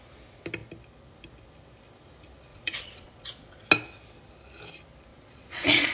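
A metal knife spreading frosting on a cake, with a few light, scattered clicks and taps as the blade knocks against the ceramic cake stand. A short breathy rush near the end.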